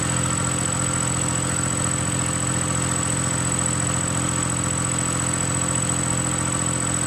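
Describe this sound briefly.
Several garden tractors' small engines running together under load as they pull plows through the soil, a steady drone that never breaks. A thin, steady high tone runs over it throughout.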